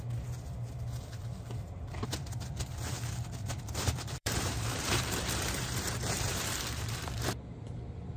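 Cling film and a thin plastic bag crinkling and rustling as bread rolls are wrapped and bagged, loudest in the second half and stopping abruptly near the end, over a steady low hum.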